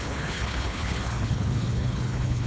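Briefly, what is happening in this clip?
City road traffic.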